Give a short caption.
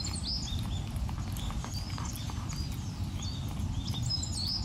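A cat chewing and crunching its food, faint clicks over a steady low outdoor rumble, with short high chirps now and then.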